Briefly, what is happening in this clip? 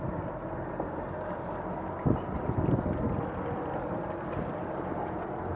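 Wind buffeting the microphone over a faint steady hum, with scattered knocks and clicks as ropes are handled and tied together on the hull of a capsized catamaran.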